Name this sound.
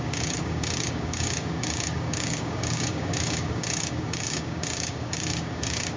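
furnace igniter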